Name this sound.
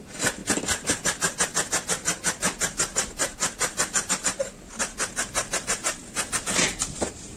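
scissors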